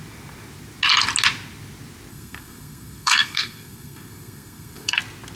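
Small pegs clicking and rattling as a hand picks them out of a wooden tray and pushes them into the holes of a wooden pegboard: four short clusters of clicks about two seconds apart.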